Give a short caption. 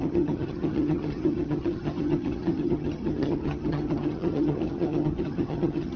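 The Ravenglass and Eskdale Railway's 15-inch gauge steam locomotive River Irt and its train running along the line: a steady rumble of wheels on rails with rapid small clicks and a steady hum.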